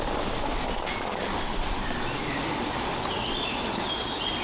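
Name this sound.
rustling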